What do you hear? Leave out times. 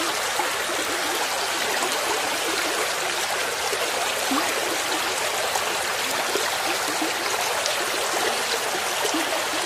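Shallow stream running over rocks.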